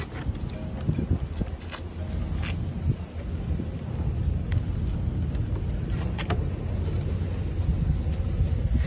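Steady low rumble throughout, with a few light knocks and rustles as a plastic cooler's inner liner is lifted out and the cooler is handled.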